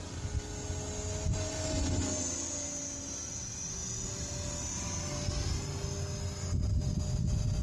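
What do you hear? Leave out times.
Align T-Rex 500 Pro DFC electric radio-controlled helicopter in flight: a steady high-pitched whine from its motor and spinning rotor, the pitch rising and falling as it manoeuvres.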